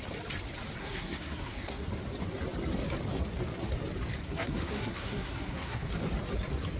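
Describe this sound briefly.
Wind rumbling on the microphone over choppy water lapping against a bamboo raft, with a few faint clicks.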